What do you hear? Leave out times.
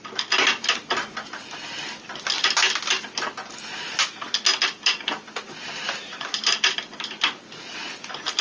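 Ridgid 00-R ratcheting hand pipe threader clicking as its handle is worked back and forth, the dies cutting threads into black iron pipe.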